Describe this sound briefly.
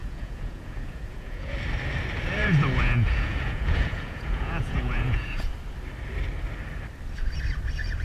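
Wind buffeting the microphone on a kayak in choppy water, a steady low rumble.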